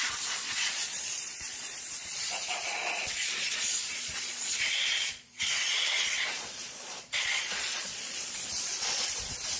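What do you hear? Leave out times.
Aerosol spray cleaner being sprayed in long, steady hissing blasts, with a few brief pauses between blasts.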